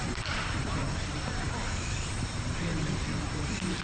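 Two sharp cracks, one about a third of a second in and a second near the end, over faint voices and a steady low background hum.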